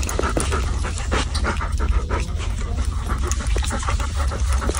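Golden retriever panting in quick repeated breaths over a steady low hum.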